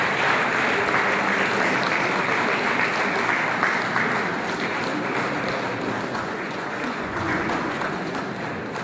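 Audience applauding, the clapping easing off gradually.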